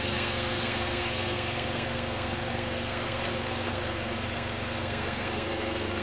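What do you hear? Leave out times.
A steady mechanical hum with an even hiss over it, unchanging throughout.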